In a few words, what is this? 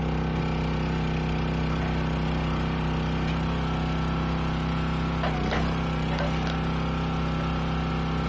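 small engine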